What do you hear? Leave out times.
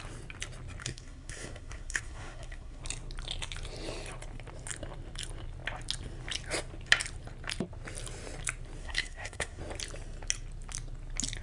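Close-miked eating sounds: wet chewing and lip smacking as a person eats curried mutton and rice by hand, with many small sharp mouth clicks.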